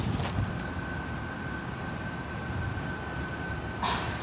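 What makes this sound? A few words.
outdoor ambience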